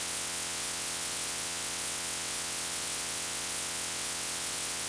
18525Hz-Square
18525Hz, square, squareWave, wave